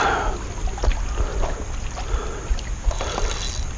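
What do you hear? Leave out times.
Low, steady rumble of wind buffeting the microphone.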